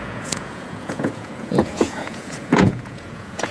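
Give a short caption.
A person climbing into a car.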